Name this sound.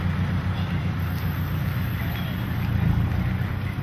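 vehicle engine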